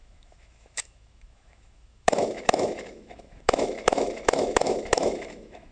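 Ruger SR40C compact .40-calibre pistol firing seven shots: two quick shots, a short pause, then a string of five, each shot echoing. A small click comes about half a second in, before the first shot.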